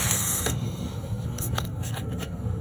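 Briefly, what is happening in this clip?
Tarot cards being handled.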